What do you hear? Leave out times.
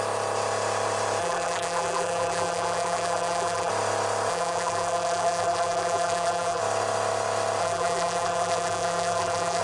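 An electric drive motor spinning a car alternator on a bench rig, running with a steady electric whine over a low hum.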